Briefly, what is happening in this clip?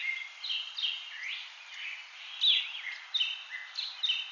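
Birdsong: several small birds chirping and trilling in quick repeated notes.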